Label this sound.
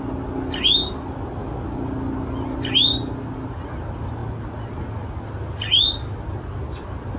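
eastern towhee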